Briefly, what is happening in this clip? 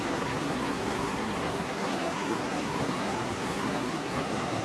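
Mountain stream rushing over boulders in small whitewater rapids: a steady, unbroken water noise.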